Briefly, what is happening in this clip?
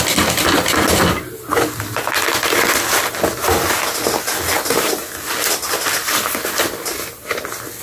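Bag fabric being pulled, folded and shifted by hand under a sewing machine's presser foot: irregular rustles with a few soft knocks.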